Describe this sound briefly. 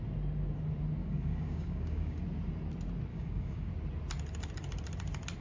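Typing on a 40% mechanical keyboard with stock, unlubed Gateron Yellow linear switches and PBT keycaps in an acrylic case.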